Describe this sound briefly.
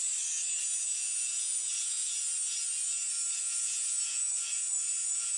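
A 4.5-inch Milwaukee angle grinder running under load, its abrasive wheel grinding metal samples for a spark test: a steady, high-pitched grinding noise.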